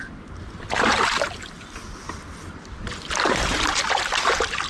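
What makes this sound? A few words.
fish splashing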